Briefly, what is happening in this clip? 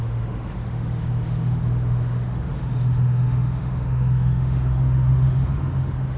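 A steady low hum that swells and eases slightly.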